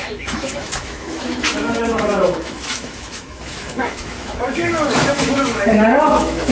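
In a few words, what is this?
voices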